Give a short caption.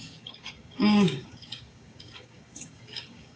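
Close-up eating sounds of snow crab: sparse wet clicks and mouth smacks while chewing and picking at the shell.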